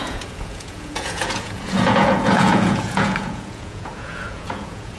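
Tongs flipping burger patties on a foil-lined air fryer tray: scattered clicks and scrapes against the tray and foil, busiest about two to three seconds in.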